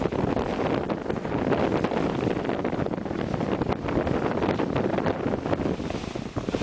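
Strong wind buffeting the microphone over the rush and splash of water along the hulls of a Dragonfly 800 trimaran sailing fast through short, choppy waves. The sound cuts off suddenly just before the end.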